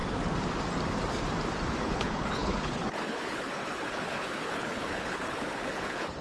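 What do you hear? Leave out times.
Shallow stream running over rocks, a steady rushing, with a few faint light ticks.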